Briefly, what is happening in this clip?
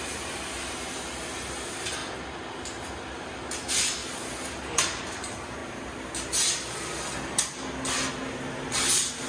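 Fiber laser cutting machine cutting sheet metal.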